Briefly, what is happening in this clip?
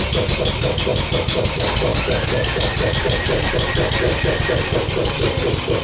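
A small steam engine running steadily, with a fast, even beat of exhaust puffs and mechanical clicks.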